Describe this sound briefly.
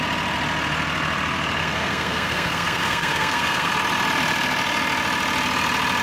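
2014 Mahindra 6530 tractor's diesel engine idling steadily.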